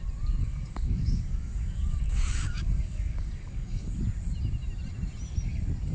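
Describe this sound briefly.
Outdoor rural ambience: scattered bird chirps and short trills over a gusting low wind rumble on the microphone.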